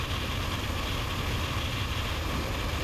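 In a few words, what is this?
wind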